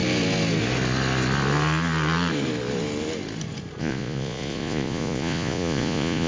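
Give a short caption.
Dirt bike engines revving up and down over and over as the bikes accelerate and ease off around a motocross track, the pitch rising and falling many times.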